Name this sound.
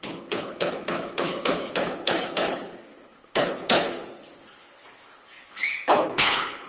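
knocking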